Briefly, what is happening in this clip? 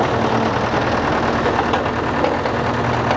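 L&T-Case backhoe loader's diesel engine running steadily while the backhoe arm digs.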